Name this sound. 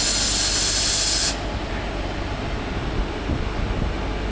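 locomotive air hiss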